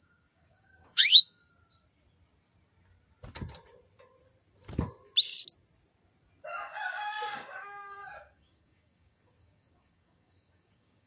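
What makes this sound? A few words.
canary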